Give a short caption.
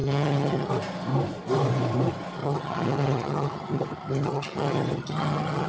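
Male lions roaring.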